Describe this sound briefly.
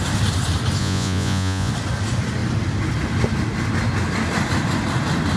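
Intermodal freight train's double-stack container well cars and trailer-carrying flatcars rolling past: steady noise of steel wheels on the rails with some clickety-clack.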